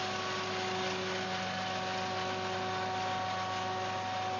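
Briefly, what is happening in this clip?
Altec WC126A wood chipper's Kubota V2203-M diesel engine running at a steady speed.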